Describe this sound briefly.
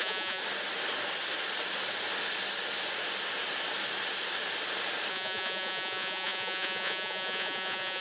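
Standing steam locomotive blowing off steam at its safety valves: a loud, steady hiss that hardly changes.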